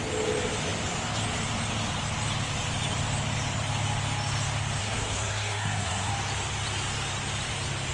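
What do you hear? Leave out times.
A dense, steady chatter of a huge flock of red-winged blackbirds calling as they fly in to roost. Under it runs a steady low engine rumble of motor traffic.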